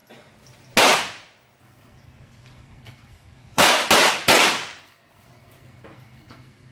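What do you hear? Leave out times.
.22LR semi-automatic target pistols fired by several shooters on neighbouring lanes.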